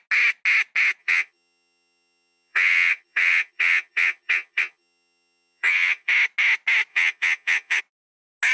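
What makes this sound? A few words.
duck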